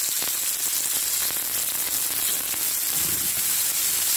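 Sliced onions, ginger, garlic, lemon wedges and red pepper strips sizzling steadily in hot oil in a frying pan as they sauté, stirred with a wooden spatula near the end.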